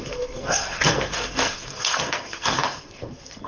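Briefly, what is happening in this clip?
Plastic food packaging crinkling and rustling in the hands, with irregular clicks and knocks as frozen octopus and meat are handled and laid into plastic basins of water.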